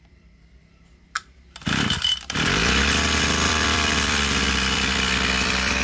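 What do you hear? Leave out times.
Mitsubishi TL26 26cc two-stroke brush cutter engine running at low throttle, not revved hard.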